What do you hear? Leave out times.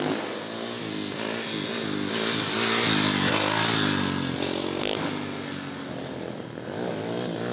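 Kawasaki KX450 four-stroke single-cylinder dirt bike engine revving hard, its pitch rising and falling as the throttle is worked through wheelies.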